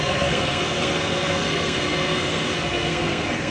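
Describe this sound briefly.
Electric mixer beating egg whites and icing sugar in a stainless steel bowl, whipping them toward stiff peaks. It runs steadily at high speed.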